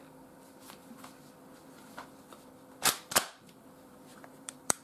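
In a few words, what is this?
airsoft pistol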